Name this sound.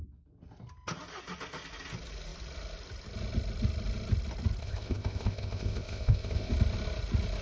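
car engine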